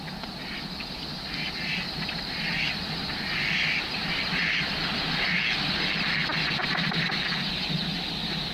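Ducks quacking repeatedly as a flock works overhead, with a quick run of short, sharp calls about six and a half seconds in.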